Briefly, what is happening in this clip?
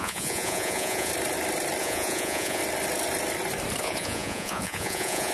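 Automatic flap disc making machine running: a dense, steady mechanical noise with sharp clicks here and there.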